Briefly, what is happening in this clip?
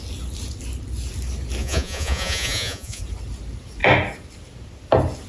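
A boning knife cutting between raw ribs on a wooden cutting board. Faint scraping of the blade through the meat comes first.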